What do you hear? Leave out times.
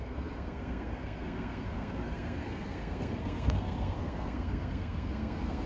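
Town street ambience: a steady low rumble of distant traffic.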